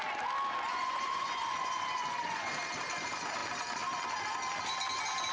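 Spectators cheering and shouting together, with long held whoops, celebrating a goal just scored.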